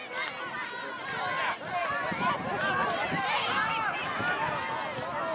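Many overlapping, distant voices calling and shouting across an open soccer field, players and sideline spectators during play, none of the words clear.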